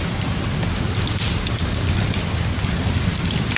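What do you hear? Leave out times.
Split logs burning in an open fireplace.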